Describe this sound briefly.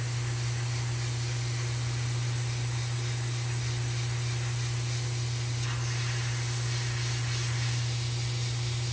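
Airbrush spraying paint with a steady hiss of air, over a steady low hum.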